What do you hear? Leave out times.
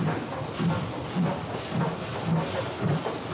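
Large steam locomotive working slowly past.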